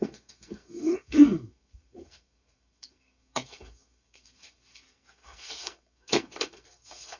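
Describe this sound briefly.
Scattered light clicks and handling noises.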